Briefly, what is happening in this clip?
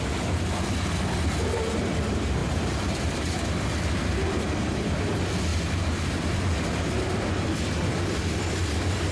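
Freight train of covered hopper grain cars rolling past close by: the steady rolling rumble of steel wheels on the rails.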